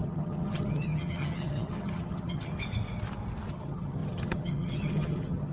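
Birds calling several times with short chirps and harsher stacked notes, over a steady low rumble.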